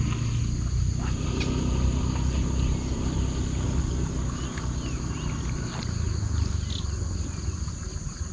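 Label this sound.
insects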